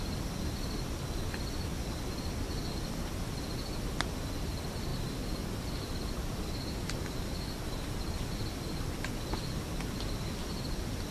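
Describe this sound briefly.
An insect chirping in a steady, evenly repeating pulse over a constant outdoor hiss and low rumble, with a few faint scattered ticks.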